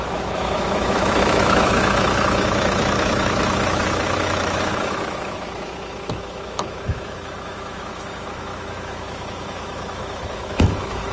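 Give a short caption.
Iveco Trakker AT440 tractor unit's six-cylinder diesel engine idling steadily.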